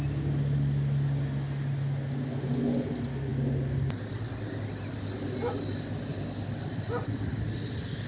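Car engine running steadily at low revs, its low note dropping and weakening about halfway through.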